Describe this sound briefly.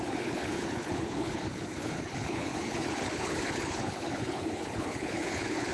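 Wind buffeting the microphone in a steady low rumble, over the wash of surf breaking offshore.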